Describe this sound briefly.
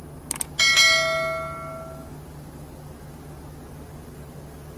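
Two light metallic clicks.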